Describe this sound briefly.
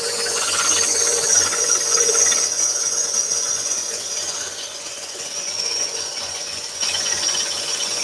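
Scroll saw running, its blade cutting through thin plywood: a steady hiss over a constant hum, with a fast even pulse from the blade's strokes.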